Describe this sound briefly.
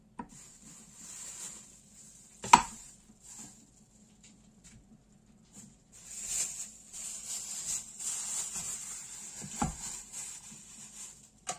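Plastic cheese moulds knocking and clacking on a steel tray as they are handled and stacked.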